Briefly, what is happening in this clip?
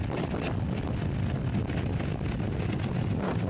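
Steady wind noise on the microphone from a mountainboard running fast downhill, over the rumble of its air-filled tyres rolling on asphalt.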